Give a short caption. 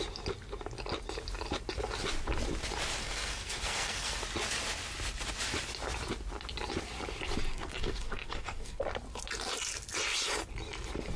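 Close-miked eating with no talking: biting, chewing and crunching of food, a dense run of small sharp clicks.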